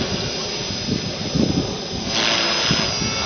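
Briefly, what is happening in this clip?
Radio-controlled model helicopter flying manoeuvres: a high, steady whine from its drive that dips briefly in pitch and recovers several times, over the whooshing of the rotor blades, which swells and fades as it turns.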